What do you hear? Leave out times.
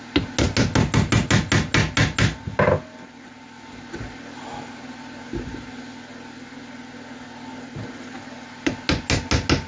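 Hammer blows on the metal casing of a Zündapp KS 600 motorcycle gearbox during disassembly.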